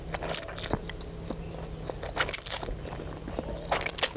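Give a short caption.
Close-miked eating sounds: chewing and slurping instant noodles, with wet mouth clicks and crunchy bites scattered irregularly.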